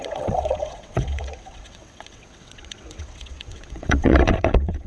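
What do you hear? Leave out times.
A TROP Mk-II baited camera rig being lowered into the sea: water sloshing against the camera housing with scattered knocks and a low rumble.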